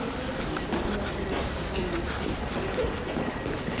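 Covered shopping arcade ambience: a steady low rumble with faint distant voices and scattered footsteps.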